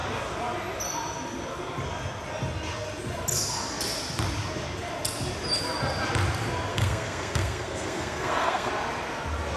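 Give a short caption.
Basketball being bounced on a hardwood court during live play, with sneakers squeaking and players' voices, echoing in a large gym.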